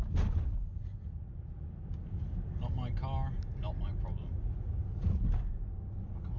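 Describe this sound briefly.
Steady low road and engine rumble inside a moving car's cabin.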